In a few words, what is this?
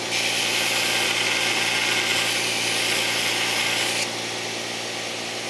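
belt sander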